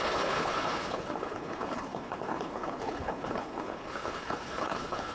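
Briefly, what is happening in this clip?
Steady rushing of rain and a rain-swollen creek, opened by a brief high-pitched call.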